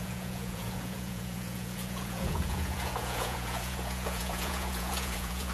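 A crowd of koi splashing at the water's surface as they feed, a flurry of short splashes starting about two seconds in, over steadily running water and a low steady hum.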